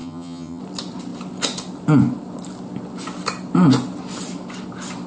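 Eating snow crab legs: sucking and slurping the meat out of the shells, with many small sharp clicks and cracks of shell. Twice, about one and a half and three and a half seconds in, a short voiced hum that falls in pitch stands out louder than the rest.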